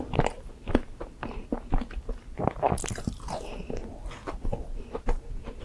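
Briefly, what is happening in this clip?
Close-miked chewing of a lemon cake financier, with many small mouth clicks throughout and a few louder ones.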